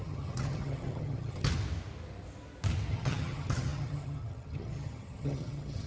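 Basketball bouncing on a gym floor during play: about six thumps at uneven spacing, the loudest bunched around two and a half to three and a half seconds in.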